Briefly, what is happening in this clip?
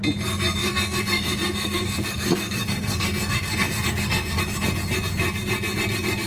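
Hand wire brush scrubbing fast back and forth over a freshly laid flux-core weld bead on rusty steel plate, cleaning off the weld.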